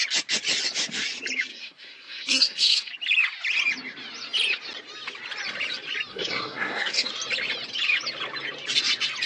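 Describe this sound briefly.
A flock of budgerigars chattering: many fast, overlapping chirps and warbles.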